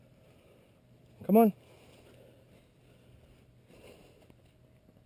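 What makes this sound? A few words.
ambience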